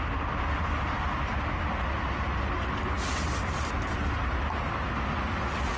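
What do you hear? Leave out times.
Steady outdoor background noise with a low rumble.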